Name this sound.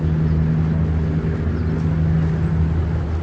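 engine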